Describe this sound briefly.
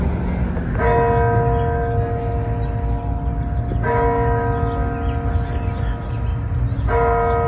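A large church tower bell tolling slowly.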